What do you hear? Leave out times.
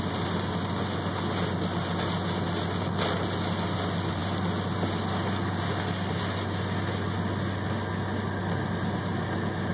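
Heavy rain beating on a car's windshield and roof, heard from inside the cabin, over a steady low drone of the engine and tyres on the wet road.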